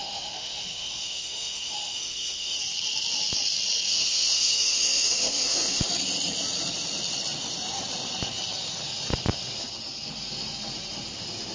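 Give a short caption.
Mainline OO gauge J72 0-6-0T model tank locomotive running on the layout: its small electric motor and wheels make a steady, high-pitched buzzing whine.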